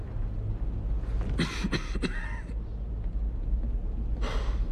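A man's short cough about one and a half seconds in, then a sharp breath out near the end, over a steady low hum.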